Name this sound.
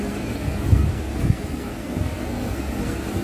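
mechanical hum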